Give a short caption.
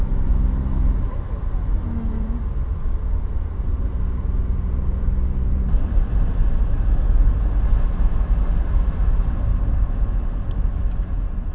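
A car driving along a road, heard from inside the cabin: a steady low engine rumble and tyre noise, the engine's pitch shifting a few times as the speed changes.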